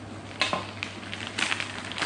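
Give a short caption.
Plastic parcel packaging, a courier mailer and a clear plastic bag, being handled and pulled open, crinkling and rustling irregularly.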